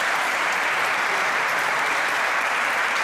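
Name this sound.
applause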